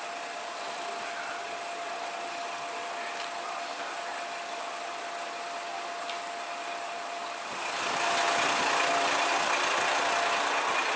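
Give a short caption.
Hitachinaka Seaside Railway single-car diesel railcar idling at a station platform.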